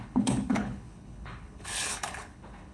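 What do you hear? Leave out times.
TEAC V-615 cassette deck's eject mechanism: the button is pressed and the cassette door opens with a quick run of clicks and knocks.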